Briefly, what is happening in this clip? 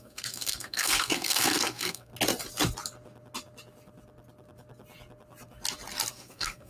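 Foil trading-card pack wrappers being torn open and crinkled by hand, in several bursts of rustling with short quiet pauses between.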